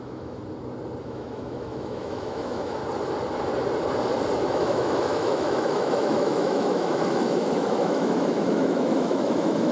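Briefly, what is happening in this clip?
Two coupled EN57 electric multiple units running past on the track.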